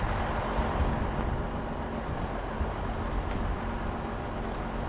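A Volkswagen Polo 1.4 heard from inside the cabin: a steady low engine rumble under an even wash of road noise.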